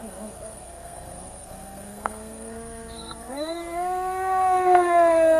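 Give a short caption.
MP-JET .061 model aircraft engine with an APC 6x3 propeller whining in flight.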